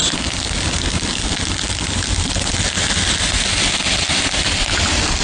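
Egg fried rice frying in a pan on a gas stove: a steady sizzle with irregular crackling pops.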